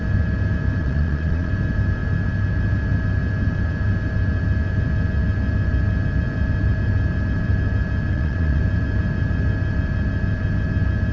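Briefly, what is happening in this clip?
Steady drone of the aircraft carrying the camera: a constant low rumble with a few fixed whining tones above it, unchanging throughout.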